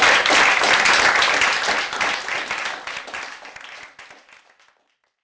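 Audience applauding, the many claps fading away over the last few seconds.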